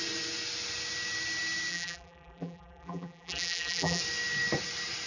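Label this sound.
drill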